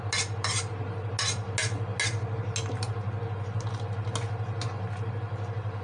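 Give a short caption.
Metal spoon scraping and clinking against a ceramic plate as chopped tomatoes are pushed off it into a pot.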